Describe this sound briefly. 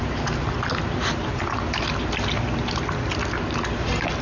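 An old dog crunching and chewing dry kibble out of a ceramic bowl, with many small, irregular crunches and clicks.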